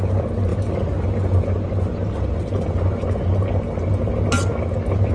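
Chicken biryani liquid and rice simmering with a soft bubbling in an Instant Pot's stainless steel inner pot, while a ladle stirs and levels the rice, over a steady low hum. One sharp click about four seconds in.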